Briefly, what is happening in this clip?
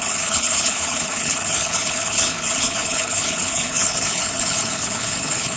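A motor-driven cast-iron ice-shaving machine runs steadily with a constant hum while its blade grinds a block of ice into shaved ice.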